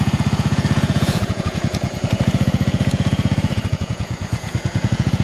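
Honda Dream underbone motorcycle's single-cylinder four-stroke engine running steadily at low revs, an even fast beat of about a dozen firings a second.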